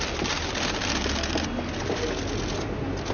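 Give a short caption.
Commotion of a jostling press scrum: dense rustling and scuffing close to the microphone.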